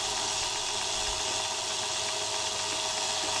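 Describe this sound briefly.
EMCO metal lathe switched on and running steadily, its spindle spinning a drill bit held in the chuck, with a steady whine over the motor and gear noise, at work drilling small spacers.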